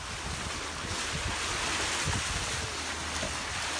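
Sea water rushing and splashing past the hulls of a Lagoon 52F sailing catamaran under way at about nine knots, with wind buffeting the microphone in brief low thumps. The rush grows louder about a second in.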